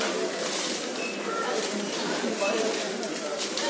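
Indistinct chatter of several voices in a busy shop, with steady background bustle and no single clear word or event standing out.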